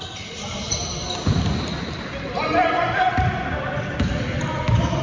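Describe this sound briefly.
A basketball bouncing on a sports-hall floor in repeated knocks, with players' voices calling across the echoing hall during a game.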